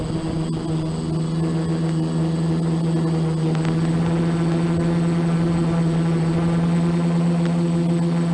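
F450 quadcopter's motors and propellers buzzing steadily in flight, a constant pitched hum that wavers slightly in pitch as it holds position and drifts.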